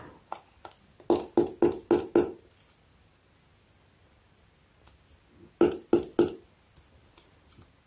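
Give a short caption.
Hands handling and tapping a small plastic container over a plastic box to work the ants out.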